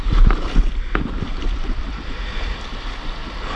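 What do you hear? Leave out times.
Water washing and splashing along a paddleboard as it glides and rides a small breaking wave, with wind buffeting the microphone.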